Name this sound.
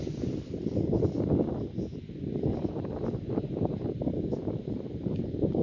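wind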